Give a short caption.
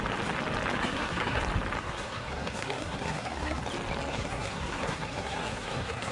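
Pan of penne and melting cheese simmering down, with faint sizzling and bubbling and small scattered crackles.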